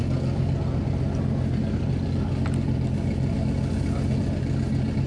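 An engine idling steadily with a low, even drone that does not rise or fall.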